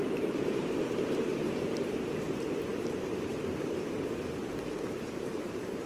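Steady rain sound, an even hiss with faint scattered drop ticks. It is the masking track for a subliminal, meant to cover sped-up affirmations layered underneath.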